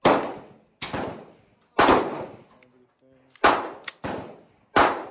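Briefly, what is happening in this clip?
An Omni Maxx AR-15 pistol fired semi-automatically.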